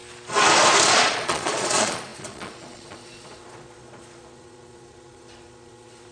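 A BMW E36 rear trailing arm with its wheel hub being shifted and set down on a wooden workbench: about a second and a half of metal clunking and scraping, then a few lighter knocks.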